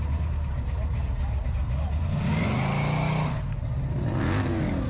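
A car engine revved twice over a steady low rumble. The first rev rises in pitch about two seconds in; the second rises and falls again about four seconds in.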